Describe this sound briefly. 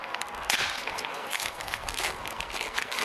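Clear plastic shrink wrap being torn and crumpled off a cardboard box.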